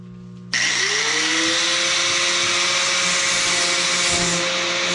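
Electric angle grinder switched on about a second in, its whine rising quickly as it spins up, then running steadily.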